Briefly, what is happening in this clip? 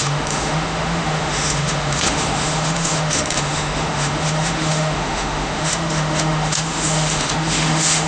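Snap-off utility knife cutting out a paper template on a board: a run of short sharp clicks and scratches as the blade cuts and catches.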